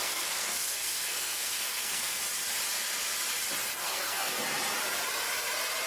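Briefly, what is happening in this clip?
Oxy-fuel cutting torch hissing steadily as it cuts through the steel of a steam locomotive, its hiss growing and easing a few times.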